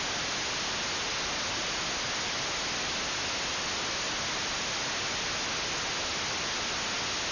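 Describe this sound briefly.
Loud, steady static hiss from an analog FPV video receiver that is picking up no signal from the quad's video transmitter.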